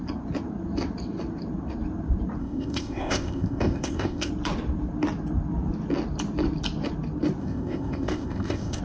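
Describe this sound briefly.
A person eating a meal of rice, dal and fried pork: scattered sharp clicks and taps from eating off a plate, with biting and chewing, over a faint steady low hum.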